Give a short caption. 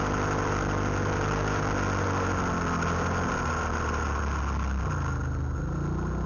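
Can-Am Renegade ATV's V-twin engine running hard close to the microphone, its pitch rising and falling as the throttle is worked over sand dunes.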